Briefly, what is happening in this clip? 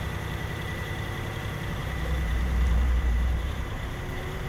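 Mitsubishi Fuso KL-MP37JK diesel city bus heard from inside as it drives.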